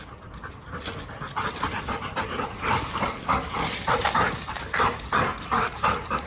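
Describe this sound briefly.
Labrador retrievers panting in rapid breaths while mating.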